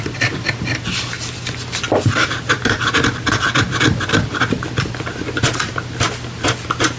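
Utility knife blade scraping and shaving loose fibres from around holes bored in a thick book cover board: a continuous run of short scratchy scrapes.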